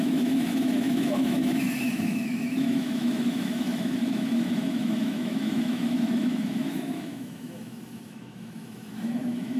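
Small jet engine test rig giving a steady rushing drone with a low hum, as air is fed through it by hose. It drops much quieter for a couple of seconds near the end, then picks up again.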